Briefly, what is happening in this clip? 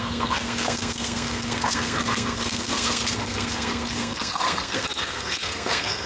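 German shepherd panting rapidly and rhythmically, open-mouthed.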